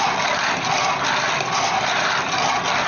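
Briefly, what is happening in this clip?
Coffee beans rattling inside a hand-held 煎り上手 roaster shaken back and forth in a steady rhythm over a gas flame, with scattered sharp pops as the beans go through first crack.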